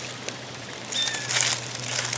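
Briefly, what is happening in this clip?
Dry leaves and debris rustling and crackling as they are disturbed.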